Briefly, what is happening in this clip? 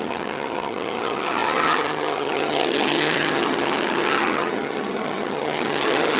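A pack of super late model stock cars racing, their V8 engines running hard.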